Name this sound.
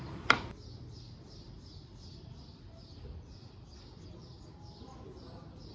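pouring water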